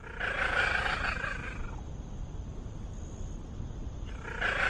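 A small cat calling twice: a drawn-out call of about a second and a half, then after a quieter pause a second similar call starting near the end.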